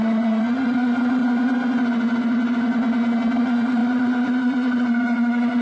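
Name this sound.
motor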